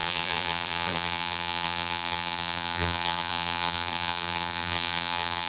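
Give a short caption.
Onion puree with cumin seeds frying in oil in a stainless steel saucepan.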